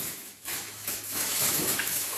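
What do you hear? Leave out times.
A large cardboard box being handled and shifted on a tile floor: scraping and rustling cardboard with scattered knocks, in several stretches with short pauses between them.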